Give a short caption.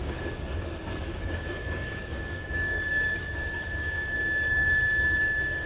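Long freight train rolling away around a curve, the low rumble of its cars fading steadily, with a steady high-pitched wheel squeal above it.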